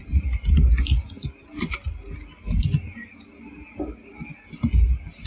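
Computer keyboard keystrokes clicking in short, irregular runs with pauses between them, as a word is typed.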